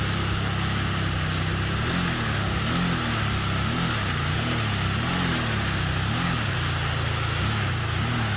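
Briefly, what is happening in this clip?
Towing motorboat's engine running at speed over the rush of its churning wake and wind.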